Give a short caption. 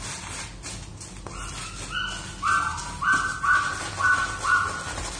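Simpson Trafalgar T3 shaving brush working shaving cream into a lather on the face, with soft swishing strokes.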